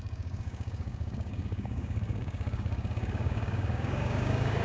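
A motor vehicle running as it drives along a paved road, with a low, fluttering engine pulse that slowly grows louder.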